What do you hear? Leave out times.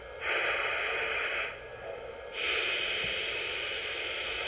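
O gauge model steam switcher's onboard sound system (ERR RailSounds) playing steam-release hiss through its small speaker, with the engine standing still. A short burst comes first.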